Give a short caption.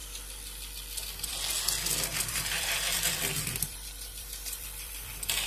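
Small toy locomotive running on plastic track.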